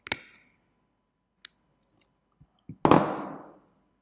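Small side cutters snipping off the excess wick ends on a rebuildable vape atomizer: one sharp snip about a third of a second in and a smaller click later, then a few faint ticks and a louder clack that fades out over most of a second.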